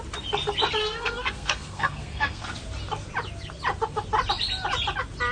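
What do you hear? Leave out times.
Backyard chickens clucking.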